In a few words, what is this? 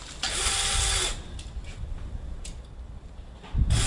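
chainsaw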